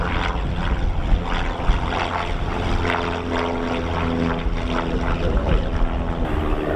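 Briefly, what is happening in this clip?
Light single-engine propeller plane flying low overhead.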